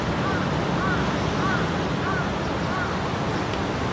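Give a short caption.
Steady wash of ocean surf breaking on a sandy beach, mixed with wind.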